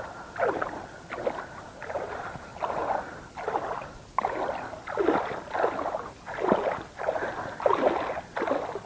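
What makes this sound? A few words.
fishing reel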